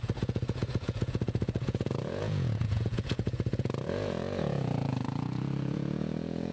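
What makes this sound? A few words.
dirt bike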